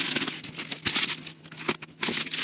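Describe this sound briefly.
Plastic FedEx courier bag crinkling and rustling as it is opened and handled.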